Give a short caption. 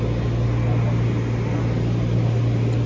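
Steady low electrical hum from a stopped electric train, its onboard equipment running while the train stands.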